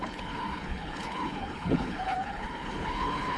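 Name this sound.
e-bike motor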